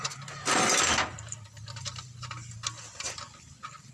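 Wrench and hand work on the injection pipe fittings of a truck diesel engine: small metallic clicks and taps, with one short loud rushing burst about a second in.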